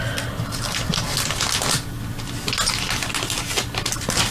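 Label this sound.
card pack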